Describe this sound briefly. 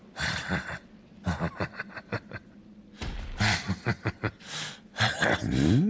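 A character's voice in heavy breaths, sighs and gasps.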